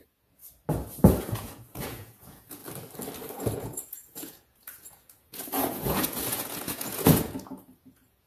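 Rustling and handling noise of plastic-wrapped cables being rummaged through and pulled out of a cardboard box, in two spells with a sharp knock in each, the coiled plasma torch lead among them.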